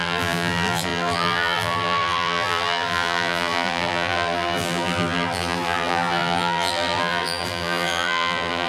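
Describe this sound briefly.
Indoor volleyball court sound: many players' voices calling and chattering.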